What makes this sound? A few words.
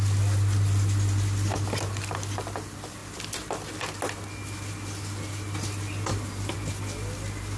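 tablet case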